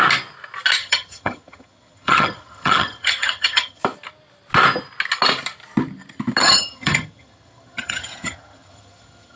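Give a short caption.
Metal parts of a Honda Vario scooter's CVT pulley and clutch assembly clinking and knocking as they are handled and fitted together by hand: a string of sharp clicks and clanks, some in quick runs.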